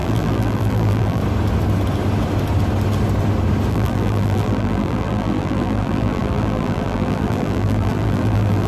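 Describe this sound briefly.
Electric arc welding on a steel tank cover: a continuous crackling buzz from the arc over a low mains hum from the welder, the hum dropping out briefly a few times.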